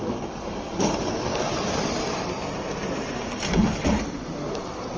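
Model Flying Scotsman locomotive running on the layout's track, a steady mechanical rolling of motor and wheels on rail, with a couple of louder knocks about a second in and near four seconds.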